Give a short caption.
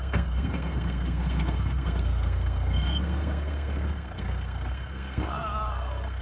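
Diesel engine of a Caterpillar compact track loader running under load as it digs out soil and concrete slabs.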